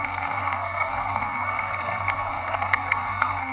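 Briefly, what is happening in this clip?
Radio-controlled model boat's propeller motors running steadily, with water splashing and lapping against its small hull, heard close up from on board.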